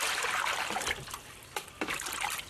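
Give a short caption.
Water splashing and sloshing in a steel basin as a raw fish is washed by hand, in several short spells with clicks and knocks between them.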